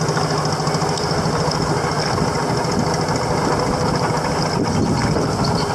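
Small river boat's engine running steadily with an even, rapid beat.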